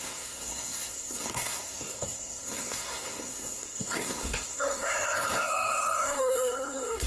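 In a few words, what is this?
rooster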